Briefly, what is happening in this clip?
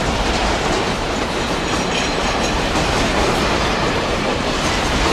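Empty freight train of hopper wagons rolling past close by: steel wheels clattering over the rail joints over a steady rumble, with a few brief faint wheel squeals.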